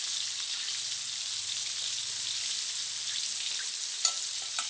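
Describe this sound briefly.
Flour-coated chicken wings deep-frying in hot oil in a steel wok: a steady sizzle throughout.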